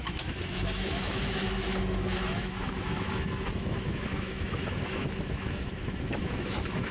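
Parasailing tow boat's engine running steadily under load as it pulls the parasail and rider aloft, with wind buffeting the microphone.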